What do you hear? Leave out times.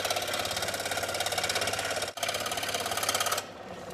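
Ryobi 16-inch variable-speed scroll saw running, its reciprocating blade cutting thin sheet stock into batarang shapes: a steady, loud buzz with a constant low hum.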